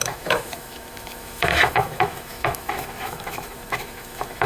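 Blue masking tape being folded and pressed down over the edge of a plastic 3D-printer build plate: soft rubbing, then a run of small sharp crackles and taps from about a second in.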